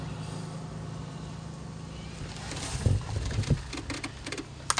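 Pickup truck engine running with a steady low hum, with a few knocks and clicks about three seconds in and one sharp click near the end.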